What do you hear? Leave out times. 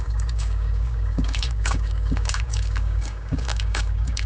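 Soft slime being squished, stretched and pressed by hand against a table: irregular wet clicks and small pops.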